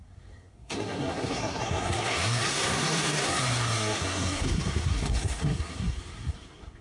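A homemade electric starter, an angle grinder belted to a Lister D single-cylinder stationary engine, starts about a second in with a whine that climbs in pitch as it turns the engine over, then falls away. Irregular low thumping follows as the drive belt comes off, and the engine does not catch.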